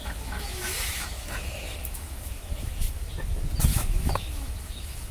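Hens clucking faintly amid the knocks and rustles of food being handled and vegetables cut. A louder knock comes about four seconds in.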